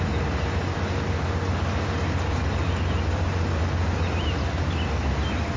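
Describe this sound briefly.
Outdoor background at an idle railroad crossing: a steady low rumble, with a few faint short chirps scattered through.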